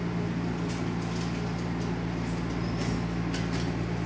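Nippon Sharyo light rail car standing at an underground platform, its onboard equipment giving a steady low hum. A few faint light clicks come about a second in and near the end.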